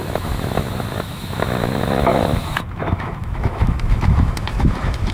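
Hoofbeats of a horse loping on soft arena dirt, a run of dull thuds that grows louder in the second half as the horse passes close by.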